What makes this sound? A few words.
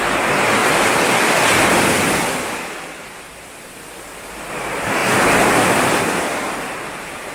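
ocean waves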